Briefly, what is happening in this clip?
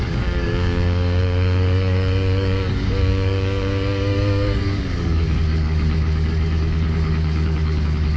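80cc two-stroke motorized bicycle engine running under way, its pitch rising in several long climbs as the throttle is opened and falling back, over a steady low drone. Its carburetor has been richened one step to cure a lean mixture.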